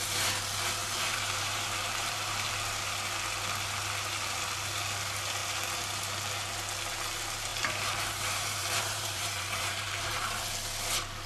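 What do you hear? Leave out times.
Diced vegetables and chopped tomatoes sizzling in an enamelled cast-iron cocotte while a spatula stirs and scrapes through them.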